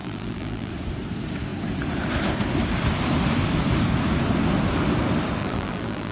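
Ocean surf: a wave breaks close by with a crash about two and a half seconds in. The rushing wash swells, then eases off near the end.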